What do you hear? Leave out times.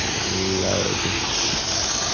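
Gravity-feed paint spray gun hissing steadily with compressed air as it is played over a scooter body panel.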